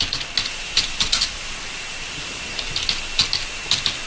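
Computer keyboard typing: quick runs of light keystroke clicks, with a short pause about halfway through.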